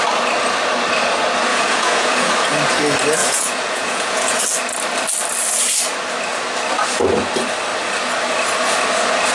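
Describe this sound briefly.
Hand tools being handled on a pine board: a tape measure, a pencil and a metal square set down and slid over the wood, giving scattered clicks, scrapes and rubs over a steady background hum.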